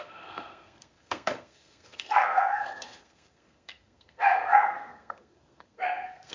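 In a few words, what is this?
dog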